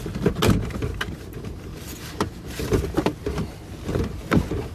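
Plastic dashboard trim panel being pried loose with a trim tool, its retaining clips snapping and the plastic clicking. Two sharp snaps stand out, one about half a second in and a louder-looking one near the end, with lighter clicks between.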